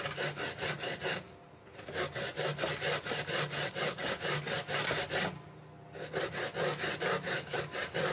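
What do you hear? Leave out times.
Peeled cassava root grated by hand on a board grater.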